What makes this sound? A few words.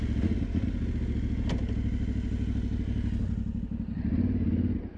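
motorcycle engine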